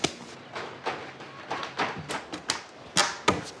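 A series of sharp knocks and taps, the loudest a little after three seconds in, as a timber door jamb is fitted into a wall opening.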